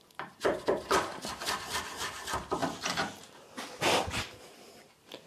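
Wood chisel paring and scraping inside the bored latch hole in the edge of an oak door, pushed in and out by hand to square the hole. It makes a run of irregular wooden scrapes and knocks, one louder knock about four seconds in, and goes quieter near the end.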